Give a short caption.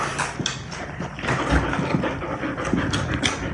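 Nursing Labrador retriever panting while her three-week-old puppies feed, with quick short scuffling and snuffling noises.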